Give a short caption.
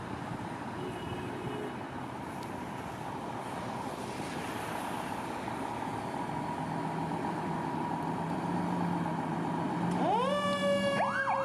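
Fire truck siren with its engine running and traffic noise as it approaches through traffic.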